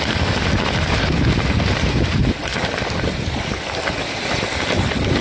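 Wind buffeting the microphone in uneven gusts, over wind-driven waves splashing on choppy open water.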